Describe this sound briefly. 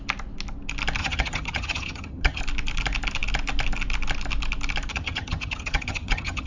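Fast, continuous typing on a Razer BlackWidow Tournament Edition mechanical keyboard fitted with Kailh Box Navy clicky switches, a dense stream of sharp key clicks.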